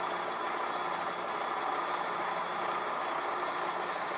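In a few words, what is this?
belt sander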